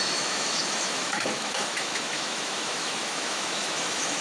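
Steady outdoor background hiss, with two sharp clicks about a second in.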